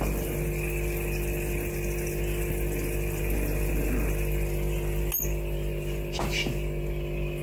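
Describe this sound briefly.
Steady hum of aquarium equipment running, from the filter pump. A few light clicks from metal tweezers at the tank.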